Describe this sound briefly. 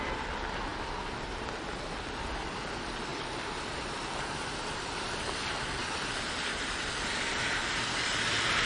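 Steady rain falling on the street.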